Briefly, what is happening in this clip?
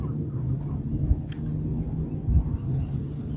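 Insects trilling steadily in a high, even tone, over a low rumble.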